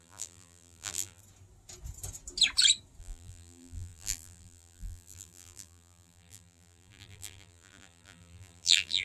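Budgerigars chirping: scattered short high chirps, with two louder bursts of quick warbling chatter, about two seconds in and again about eight and a half seconds in.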